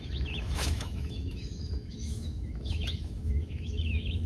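Birds chirping in short scattered calls over a steady low rumble, with one sharp click about a second in.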